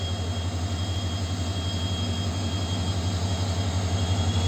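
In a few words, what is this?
diesel locomotive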